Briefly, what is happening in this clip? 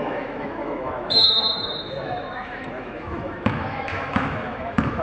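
Indoor basketball game in a gym.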